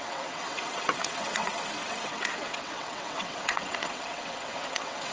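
Scattered short, sharp clicks at irregular intervals over a faint steady hiss, the loudest a little before three and a half seconds in.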